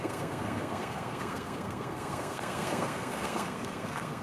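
Steady wash of moving water with some wind on the microphone, and a few faint, brief splashes from a kayak paddle's strokes.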